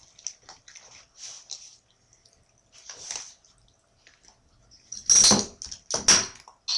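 A person chewing a mouthful of cheese, with small wet mouth clicks and breaths, then two loud sudden noises about five and six seconds in.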